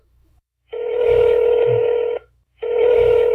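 Telephone ringback tone heard over the line as a call rings through: two steady rings, each about a second and a half long, with a short gap between them.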